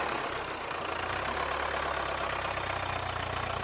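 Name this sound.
tractor engine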